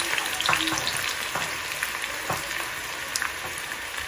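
Freshly added chopped onions sizzling in hot oil in a small saucepan: a steady frying hiss with scattered crackles and pops, easing off slightly as the oil settles.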